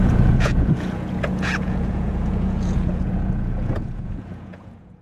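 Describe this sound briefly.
A boat's engine running steadily at idle, with wind on the microphone and choppy water.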